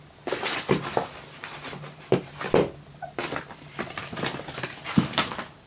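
A gift package being handled and opened: irregular bursts of rustling and crinkling, with a few sharp clicks.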